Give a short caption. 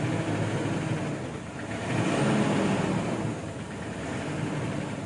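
Mitsubishi Strada Triton's common-rail diesel engine idling a little rough, with a tak-tak-tak ticking at idle, heard from the driver's seat. The mechanic suspects the sealing ring of an injector is leaking.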